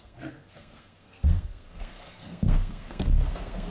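Low thumps and bumps of a person sitting down at a desk and leaning on it: one about one and a half seconds in, then two heavier ones near the end, after a quiet start.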